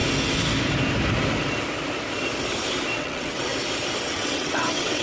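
Toyokoki press brake running: a steady mechanical noise with hiss, easing slightly about one and a half seconds in, with a brief squeal near the end.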